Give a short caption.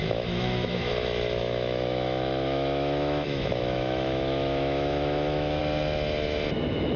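Kawasaki KLX250SF single-cylinder four-stroke engine running through a Muzzy aftermarket exhaust while riding, its note rising and falling with the throttle and gear changes.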